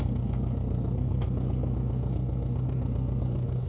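Subaru Impreza WRX Type RA's turbocharged EJ20 flat-four idling steadily, its exhaust heard at the rear through a large single tip, then stopping near the end as the engine is switched off.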